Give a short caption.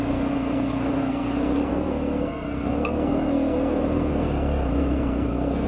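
Dirt bike engine running under way at a steady pitch.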